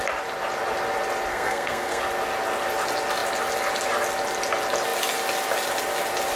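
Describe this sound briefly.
Egg, bacon and vegetables sizzling in a nonstick frying pan while a wooden spatula stirs and scrapes, knocking against the pan now and then.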